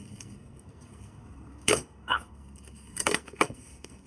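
Cardboard shipping box being forced and torn open by hand: a sharp crack about two seconds in, a short rip, then a quick cluster of cracks and tears about a second later.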